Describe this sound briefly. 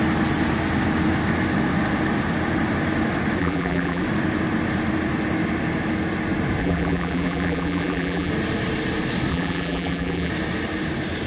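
Kubota rice combine harvester running while it harvests rice: a steady engine hum with constant whining tones, growing gradually fainter as the machine moves away.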